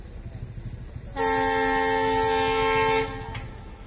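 Train horn sounding one long blast of about two seconds, a chord of several steady tones that cuts off sharply, over a low steady rumble.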